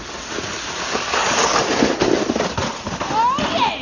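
Plastic sled sliding over snow, a continuous crackling hiss of the runners scraping the snow. Near the end there is a short high squeal that rises and then falls.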